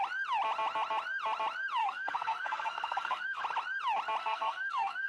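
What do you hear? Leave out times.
Custom 100-watt Whelen 295SL-style police escort siren sounding loudly through its horn speaker, switched between tones from a push-button keypad.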